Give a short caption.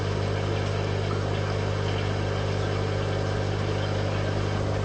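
Steady low electric hum and buzz of an aquarium air pump running the sponge filters through airline tubing.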